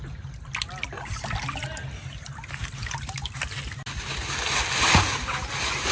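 Water splashing and sloshing, loudest in the second half, after a run of scattered small knocks and clicks.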